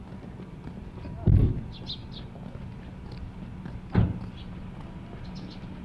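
Two dull thumps about three seconds apart, the first the louder, with a few faint light clicks between them over a steady low hum.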